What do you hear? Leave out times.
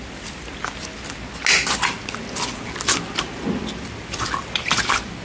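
Hands handling a vinyl pouch and a lump of clear slime.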